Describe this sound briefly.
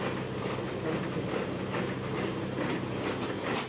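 Hamada 700 sheet-fed offset printing press running and printing, its cylinders, rollers and sheet feed making a steady, fast, even clatter over a constant mechanical hum.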